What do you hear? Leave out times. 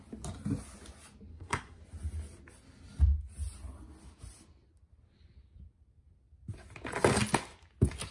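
A printer's packaging being handled during unboxing: cardboard box flaps, styrofoam packing blocks and plastic wrap, in several spells of handling noise separated by short pauses, with a few sharper knocks.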